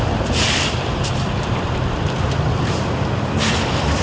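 Stiff push brooms scraping and swishing over wet gravel and broken asphalt as a pothole is swept out, a few strokes standing out, over a steady low engine rumble.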